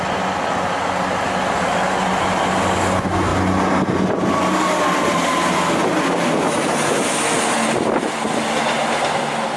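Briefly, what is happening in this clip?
ScotRail Class 170 Turbostar diesel multiple units running through the station.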